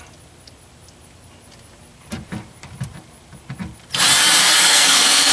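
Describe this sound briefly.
Cordless drill driving screws into a wooden deck board, in two runs.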